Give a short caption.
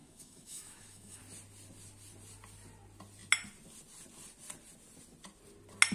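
Wooden rolling pin rolling out methi paratha dough on a wooden board (chakla): a rubbing, rolling sound broken by several short, sharp wooden knocks as the pin and board tap together.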